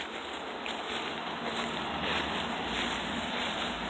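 Steady hiss of outdoor background noise, with a sharp click just after the start and a fainter one about a second in.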